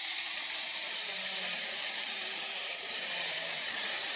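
MIAN MU 48V cordless 6-inch mini chainsaw running steadily at full speed, a high-pitched hiss of the chain as it cuts through a branch.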